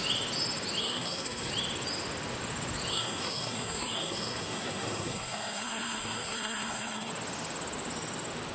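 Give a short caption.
Steady, high-pitched, unbroken chirring of crickets in a meadow at dusk.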